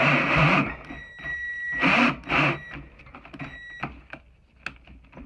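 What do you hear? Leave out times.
Cordless drill running in reverse with a pipe nipple extractor bit, grinding into the broken threaded stub of an air compressor's male coupler as the bit works its way in to grab it. It runs in four long bursts.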